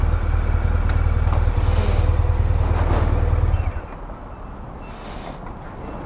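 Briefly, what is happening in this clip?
2007 BMW R1200GS boxer-twin engine running slowly and idling as the motorcycle pulls up to a fuel pump.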